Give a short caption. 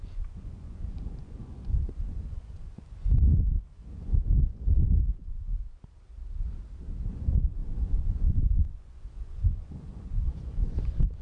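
Wind buffeting the microphone in gusts: a low rumble that swells and drops throughout.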